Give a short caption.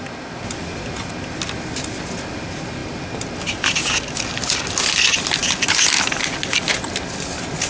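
Handling noise from a red plastic fire alarm horn-strobe.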